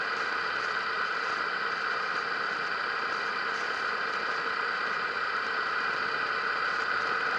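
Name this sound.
motorcycle engine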